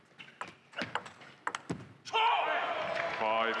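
Table tennis rally: a quick run of sharp clicks as the celluloid ball is struck by the bats and bounces on the table. A little over two seconds in, the rally ends and loud voices take over.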